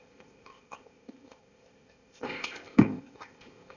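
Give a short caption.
Close-up chewing and biting of crispy fried chicken wings: many small mouth clicks and smacks.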